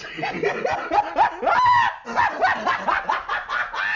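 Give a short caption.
A man laughing hard in rapid, high-pitched bursts.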